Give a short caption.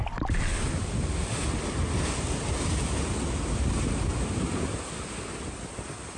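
Muffled splashing and sloshing of seawater around a waterproof action camera as a diver swims at the surface and dips under, with scattered knocks and splashes.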